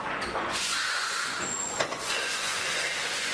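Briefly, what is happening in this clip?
Steady hiss of assembly-line machinery on a factory floor, with a few short sharp clicks as metal pump caps are handled.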